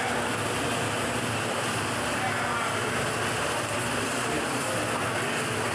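Indistinct background talk among several people over a steady room hum, with no clear impacts or clashes.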